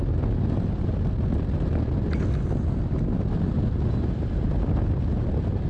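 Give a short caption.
Steady, loud wind noise as the airflow of a hang glider in flight buffets the wing-mounted camera's microphone, a constant low rumbling rush.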